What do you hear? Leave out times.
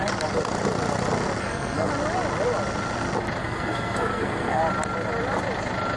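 Steady drone of a farm tractor engine, with faint voices over it.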